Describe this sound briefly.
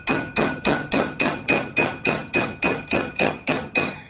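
Hammer striking a 3/8-inch socket extension used as a drift on the outer bearing race of a Ford Ranger front hub and rotor, driving the race out.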